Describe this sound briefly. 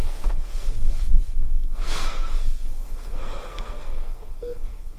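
A man breathing heavily, three slow audible breaths as he holds back emotion, over a low steady hum.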